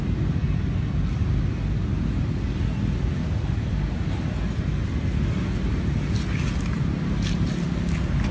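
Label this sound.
vehicle engine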